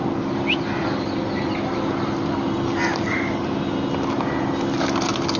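Stationary EMU electric local train humming steadily at the platform. A few short high calls come about a second in and again around three seconds, and a run of sharp clicks sounds near the end.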